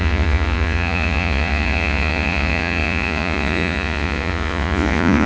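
Seoul Subway Line 7 electric train rolling slowly into an underground station behind platform screen doors and braking to a stop, with a steady low rumble. About five seconds in, a sudden, louder rush of noise starts and carries on.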